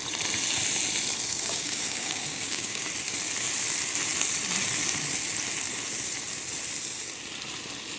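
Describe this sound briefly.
Chopped onions frying in hot desi ghee in a frying pan.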